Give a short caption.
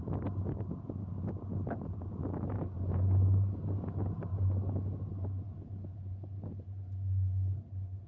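Steady low drone of a vehicle in motion, with wind buffeting the microphone and frequent irregular knocks and rattles.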